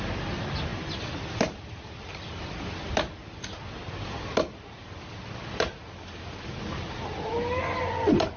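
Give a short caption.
Meat cleaver chopping a raw pork leg into pieces on a round wooden chopping block.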